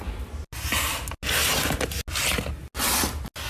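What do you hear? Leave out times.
Paper squishies, handmade paper craft packages, crinkling and rustling as they are handled and set in place.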